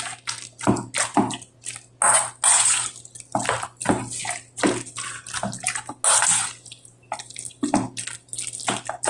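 Metal spoon stirring raw sliced beef in soy sauce marinade in a stainless steel bowl: wet squishing with the spoon clinking and scraping against the bowl, the sharpest clinks about two seconds and six seconds in.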